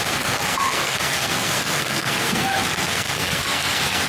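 Steady rain falling: an even hiss with scattered drop ticks. A few faint, short high notes come through now and then.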